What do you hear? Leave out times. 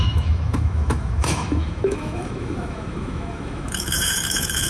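Metal clinks and taps of samovar parts being handled and set in place.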